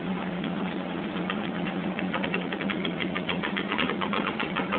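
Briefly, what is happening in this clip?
Piranha Float magnetic aquarium glass cleaner, its dull Easy Blade scraper drawn slowly across the inside of the glass. The blade clicks rapidly and irregularly as it scrapes off encrusting coralline algae.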